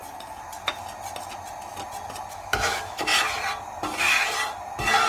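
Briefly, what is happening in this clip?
Wooden spatula scraping and stirring cumin seeds around in oil in a nonstick frying pan.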